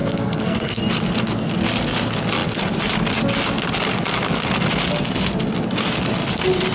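Thin white paper envelope being handled and folded by hand, rustling and crinkling with many small irregular crackles.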